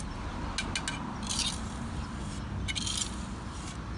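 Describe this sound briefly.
Hand tool scraping and rubbing on a fresh cast stone repair patch as it is shaped: scattered scrapes.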